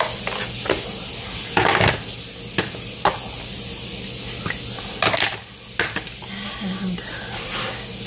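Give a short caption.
Hard plastic clicks and knocks of clear acrylic stamp blocks and an ink pad being handled and set down on the craft table: about eight short, sharp taps spread out.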